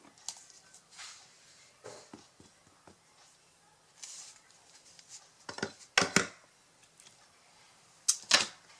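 Craft items handled on a worktable: faint rustling, then a few sharp clicks and taps about five and a half seconds in and two more knocks near the end, as a small plastic glue bottle and a laser-cut MDF frame are set down.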